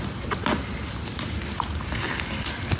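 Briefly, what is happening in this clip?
People eating crisp-crusted fried bream with their hands: irregular crunching, chewing and mouth clicks.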